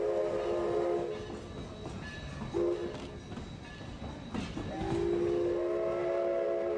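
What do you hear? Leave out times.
Narrow-gauge 1920-built 4-6-0 steam locomotive and its train passing.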